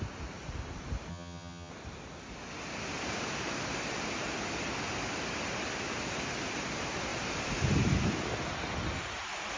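Waterfall cascading over rock ledges: a steady rushing hiss of falling water that grows louder about two and a half seconds in. A brief low rumble of wind on the microphone comes about seven and a half seconds in.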